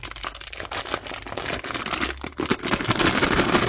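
Plastic-film sweet bag crinkling and crackling as hands pull and twist its sealed top to open it. The crinkling grows louder and denser near the end.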